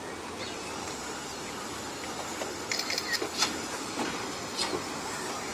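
Steam tank locomotive running slowly toward the station at a distance, a steady low running noise, with a few brief high chirps near the middle.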